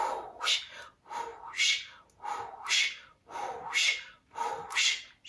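A woman making whispered, breathy hissing sounds in a steady rhythm, about one a second, each a soft breath followed by a sharp 'sh'-like hiss: unvoiced light-language vocalizing.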